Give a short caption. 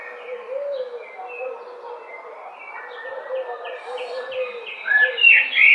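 Common blackbird singing.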